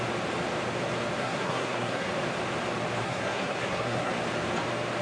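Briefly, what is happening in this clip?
TS Manufacturing Baby Blu lumber coater running: a loud, steady machine noise that holds level throughout, with no knocks or changes.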